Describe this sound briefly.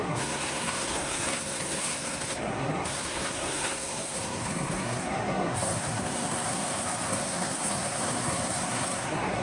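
SGL-104 automatic CNC screen printing machine for plastic bottles running, a steady, dense mechanical noise with no clear beat.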